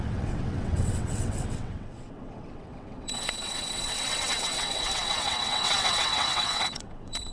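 Cordless DeWalt driver running steadily for about three and a half seconds as it drives a screw into clamped white plastic board (starboard), with a steady high whine. A short second run and a sharp click follow near the end, after a couple of seconds of low background rumble at the start.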